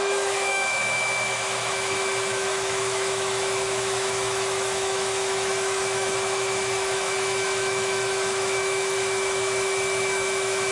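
HVLP paint sprayer running steadily while spraying primer: a constant hiss of air with a steady, even-pitched whine under it.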